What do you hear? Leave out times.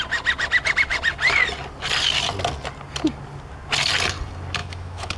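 Matchbox diecast Infiniti G37 Coupe toy car rolling along plastic track, its wheels clicking faster with a rising whir as it gathers speed.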